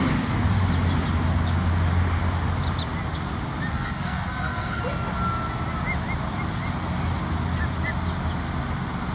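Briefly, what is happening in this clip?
Farmyard birds.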